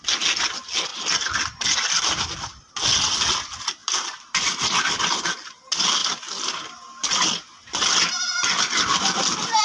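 A trowel scraping and rubbing across wet concrete in repeated strokes, about one a second, as the fresh surface is smoothed and finished.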